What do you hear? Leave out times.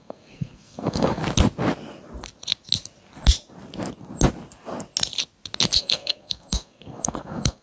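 Irregular sharp clicks and snaps mixed with short bursts of crunching, at an uneven pace.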